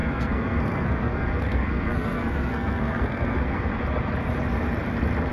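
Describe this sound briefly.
Steady low rumble and hiss on a small boat at sea: wind buffeting the microphone over the drone of the boat and the water.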